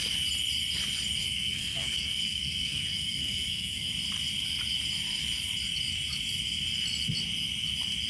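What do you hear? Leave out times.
Chorus of night insects droning, one steady high-pitched trill, over a low steady rush from the swollen, fast-flowing river.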